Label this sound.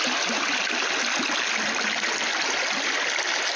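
river rapids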